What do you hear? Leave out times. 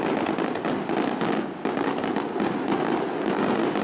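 Fireworks display.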